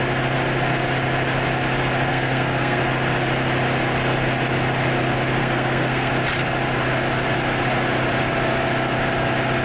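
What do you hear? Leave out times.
Goggomobil's small two-stroke twin engine running steadily at cruising speed, heard from inside the cabin with road noise.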